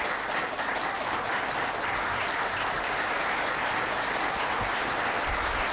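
Congregation applauding: many hands clapping in a steady, dense sound that grows a little louder toward the end.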